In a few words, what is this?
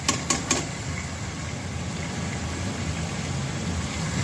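spoon and pot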